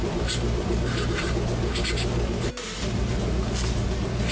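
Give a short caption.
A TWSBI Swipe fountain pen's medium steel nib scratching across Maruman Mnemosyne dot-grid paper in short, irregular strokes as words are written out in cursive.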